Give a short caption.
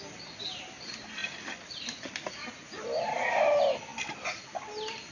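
Chickens in the yard.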